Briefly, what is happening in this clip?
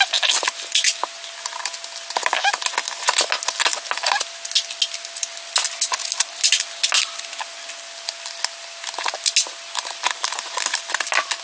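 Duct tape being pulled off the roll, torn and pressed down by hand: a long run of crackling, crinkling and sticky peeling sounds.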